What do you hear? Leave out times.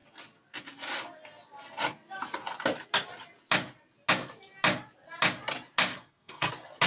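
A long-handled shovel digging into hard ground, its blade striking the soil in short sharp blows.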